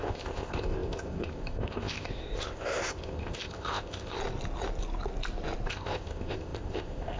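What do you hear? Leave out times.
Close-miked eating sounds.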